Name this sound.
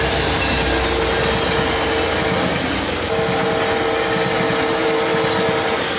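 train horn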